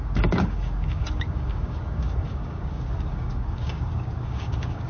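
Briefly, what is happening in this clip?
Ratchet wrench and socket extension loosening a stubborn spark plug in a Honda Insight engine.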